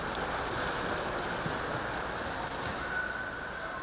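Swimmers splashing through the water in an indoor pool, a steady wash of splashing.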